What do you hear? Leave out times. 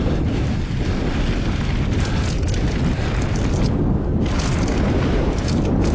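Wind rumbling over the camera microphone while a mountain bike rolls fast down a dirt trail, its tyres crunching over loose gravel. Many sharp clicks and knocks come through as the bike rattles over bumps and stones.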